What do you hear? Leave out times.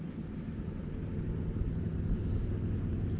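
A low, steady engine drone that grows slowly louder, the sound of a motor running nearby.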